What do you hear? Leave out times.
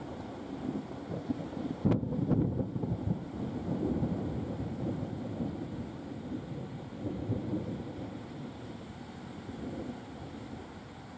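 Surf washing onto a beach, with wind buffeting the microphone.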